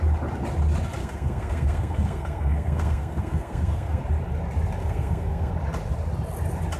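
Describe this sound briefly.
MAN A95 double-deck bus running on the road, heard from the upper deck as a steady low engine and road rumble.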